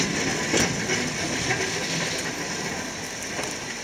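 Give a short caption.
Vintage two-axle trolley-pole tram passing.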